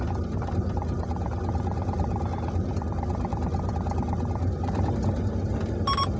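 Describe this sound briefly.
Ford Explorer's 4.0 L OHV V6 running just after a start for the key-on-engine-running self-test, heard from inside the cab.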